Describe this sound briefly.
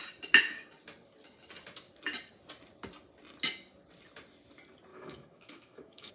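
Chopsticks, clam shells and dishes clinking at a table during a seafood meal.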